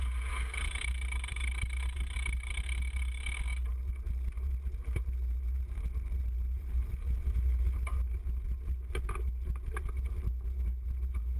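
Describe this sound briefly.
Wind buffeting a handlebar-mounted camera's microphone on a cyclocross bike being ridden fast over rough dirt, a steady low rumble with scattered rattles and knocks from the bike.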